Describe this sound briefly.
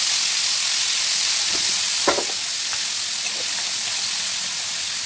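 A little fat crackling faintly in a hot frying pan with a few utensil clicks.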